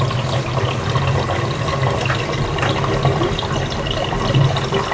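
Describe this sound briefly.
Water draining out of a bathroom sink through a new pop-up drain, running steadily: it drains freely now the drain set has been changed.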